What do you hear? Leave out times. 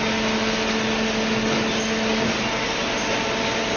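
Horizontal cardboard baler running: a steady machine hum with a few held tones over a hiss.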